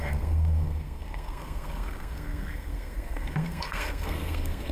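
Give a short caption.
Carbonated cola poured from a plastic bottle into a glass.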